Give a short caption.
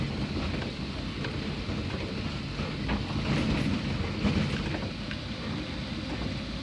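Rain and running noise heard from inside a vehicle's cabin as it drives slowly in the wet: the engine and tyres run steadily low while rain hits the windscreen and the wipers sweep across it.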